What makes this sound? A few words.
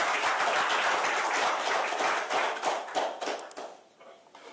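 audience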